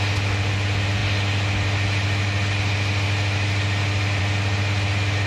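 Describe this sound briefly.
Steady electric hum and airy hiss of a Ferris wheel cabin's climate-control fan, heard inside the closed cabin, running evenly without change.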